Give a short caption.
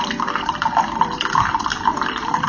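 Keurig K-Slim single-serve brewer dispensing coffee: a steady stream of hot coffee pouring from the spout into a ceramic mug as an 8-ounce cup brews.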